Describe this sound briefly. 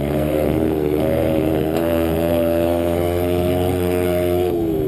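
Small pit bike engines running hard and close up. The pitch climbs and drops again and again with throttle and gear changes as the bikes race on a dirt track.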